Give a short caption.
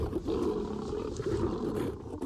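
Two young male lions fighting, snarling and growling loudly without a break.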